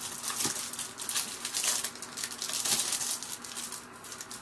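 Shrink-wrap plastic and paper crinkling and rustling as items are handled and lifted out of a cardboard box, with a couple of soft knocks.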